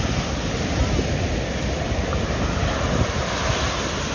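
Small surf breaking and washing up a sandy beach, with gusty wind buffeting the microphone.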